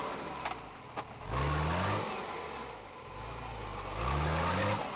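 Off-road pickup's engine revved hard in short bursts, about 1.3 s in and again about 4 s in. The pitch climbs during each burst and drops back to a lower running note in between, with a few sharp metallic knocks.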